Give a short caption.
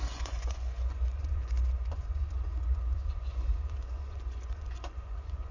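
Mother cat purring, a low steady rumble, with scattered small clicks and rustles of the nursing kittens and bedding.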